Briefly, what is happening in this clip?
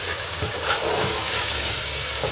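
Chicken pieces with onions sizzling as they brown in hot oil in a pot, stirred with a wooden spoon that knocks against the pan a few times.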